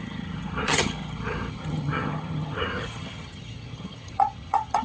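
A slingshot shot: one sharp snap about half a second in. Near the end comes a quick run of about seven short, sharp clicking notes.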